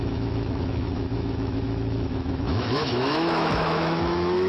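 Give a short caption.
Yamaha snowmobile engine running low and steady.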